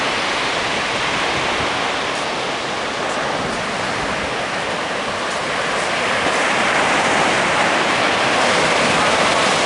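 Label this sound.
ocean waves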